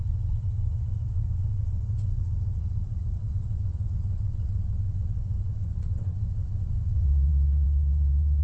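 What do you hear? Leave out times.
1965 Chevy C10 pickup engine cold-started through a new pair of mufflers.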